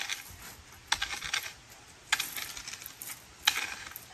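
Wooden stick knocking and scraping against an aluminum rowboat as it is worked like an oar: a sharp knock with a short clatter about every second and a quarter, four times.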